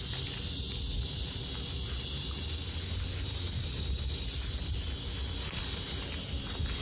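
Steady high chirring of insects, even and unbroken, over a low rumble, with faint rustling of pepper-plant leaves as peppers are picked.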